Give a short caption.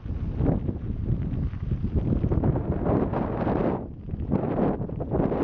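Wind buffeting the microphone of a camera on a moving mountain bike: a loud rumble that keeps swelling and easing.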